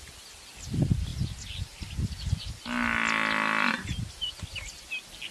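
African buffalo giving one steady, low bellow of about a second near the middle, the distress call of a buffalo pulled down and being eaten by hyenas. Two shorter low grunting sounds come before it.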